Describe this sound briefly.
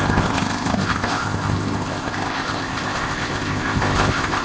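Small motorcycle's engine running as the bike is ridden along a dirt road, its note rising and falling with the throttle.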